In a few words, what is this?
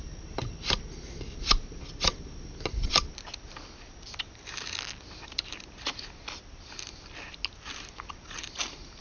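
sugarcane peeling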